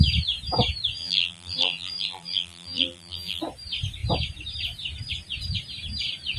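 Chicks peeping continuously in a quick, steady run of short, high, falling peeps. Underneath are scattered low, soft knocks of a knife working a frog against a wooden block.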